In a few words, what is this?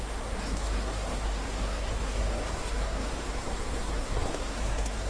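computer mouse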